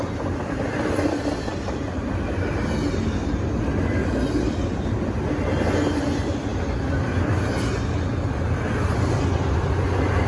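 Double-stack intermodal freight train rolling past at close range: a steady rumble of wheels on the rails under the container-laden well cars. The low rumble grows stronger and slightly louder over the second half.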